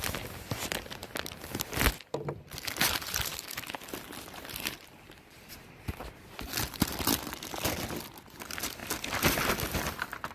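Clear plastic tarp packaging crinkling and tearing as a folding knife slits it open and hands pull at it, with a single sharp knock near the end.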